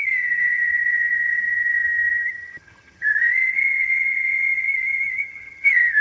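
A person whistling three long, held notes that slide down or up into each pitch, with brief breaks about two and a half and five and a half seconds in.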